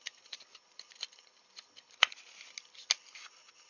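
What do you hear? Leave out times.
Small sharp clicks and ticks of a Nokia 1100's circuit board and connector parts being handled and pressed into place by hand.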